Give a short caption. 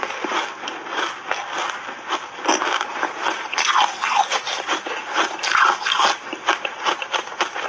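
Close-miked biting and chewing of soft refrozen shaved ice covered in matcha powder.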